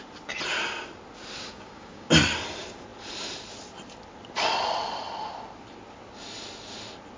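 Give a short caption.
A man's forceful breaths and short grunts while lifting dumbbells.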